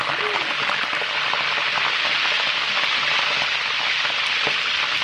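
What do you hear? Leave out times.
Marinated pork pata (pork hock) slices deep-frying in hot oil in a pan.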